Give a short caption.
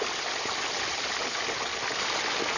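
Hot canola oil frying a whole turkey in a deep fryer pot.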